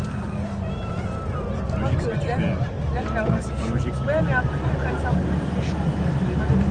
France, Perpignan, on board a bus / a bord d'un bus - On board a bus / A bord d'un bus
On board a bus at the bus stop.
Listen to the signal level rising.
At first, almost no background noise except people's conversations. Then the radio goes up as the driver switches on the ignition (+17 dB), then he turns on the air conditioning and starts driving (+6 dB).